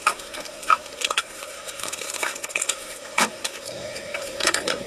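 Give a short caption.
Drill press boring into plywood with a Forstner bit.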